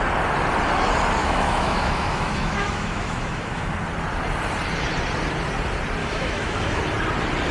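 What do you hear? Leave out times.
Street traffic: a steady hum of motor vehicles.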